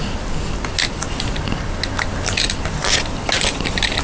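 Small sharp clicks and scratches of a craft pick tool working foam adhesive dimensionals: lifting the dots off their backing sheet and pressing them onto a paper strip. The loudest click comes about a second in.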